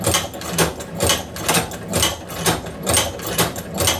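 Cowboy OUTLAW hand-crank leather sewing machine stitching through three layers of 8 to 10 oz tooling leather, with a regular mechanical clacking about twice a second as the handle is worked through its strokes.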